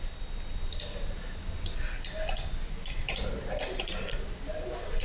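Computer mouse clicking: a series of short, irregular clicks over a faint steady low hum.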